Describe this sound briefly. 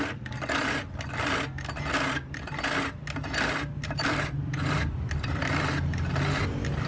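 A 500-watt double-blade electric ice crusher running.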